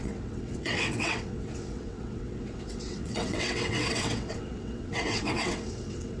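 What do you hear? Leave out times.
Chef's knife slicing raw flounder into strips on a plate, the blade knocking and scraping against the plate in scattered light clicks.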